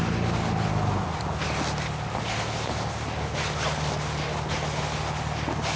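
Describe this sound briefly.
An engine running steadily at a low hum.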